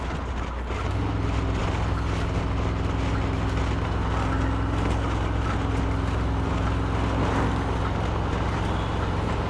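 Harley-Davidson Low Rider S V-twin motorcycle running at cruising speed. The engine note shifts about a second in, then holds steady.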